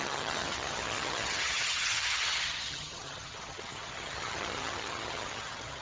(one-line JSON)
{"title": "sounds of the seaside / pebble beach / waves lapping", "date": "2010-07-31 14:08:00", "description": "Walking down on a pebble beach to waters edge. Sound of the waves lapping.", "latitude": "50.62", "longitude": "-2.45", "altitude": "5", "timezone": "Europe/London"}